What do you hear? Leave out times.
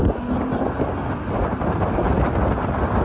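Cars accelerating away from a green light, heard from inside a following car.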